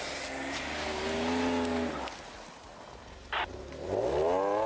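Jeep Wrangler's engine revving hard as it sits stuck in deep snow with its wheels spinning: the revs climb and drop off about two seconds in, then surge up and fall away again near the end.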